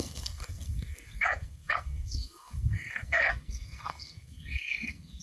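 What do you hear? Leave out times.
Frogs croaking at a pond.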